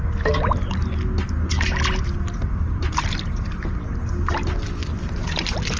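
Water trickling and splashing, with scattered light clicks and knocks as scaled fish are handled on concrete beside a metal bowl of water.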